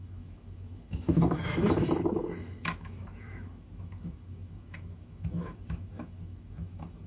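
Telescope tube being picked up and handled by hand: a burst of rubbing and scraping about a second in, a sharp click just after, then scattered faint taps.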